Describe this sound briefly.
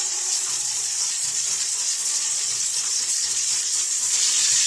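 Ahi tuna steak sizzling in hot olive oil in a frying pan as its edges are seared: a steady hiss.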